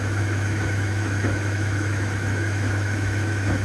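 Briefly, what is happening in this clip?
Front-loading washing machine running mid-wash: a steady motor hum with a thin whine over water washing around the drum.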